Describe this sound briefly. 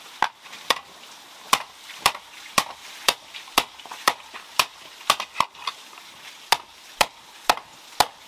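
Hand hammer forging a red-hot iron pan blank on a stump anvil.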